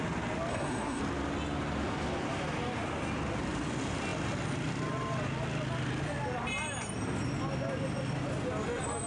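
Busy street ambience: steady traffic noise with the indistinct voices of people talking.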